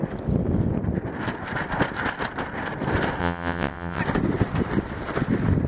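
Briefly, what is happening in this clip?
Strong wind buffeting the microphone, with rushing and splashing water as a Hobie sailing trimaran moves through choppy water.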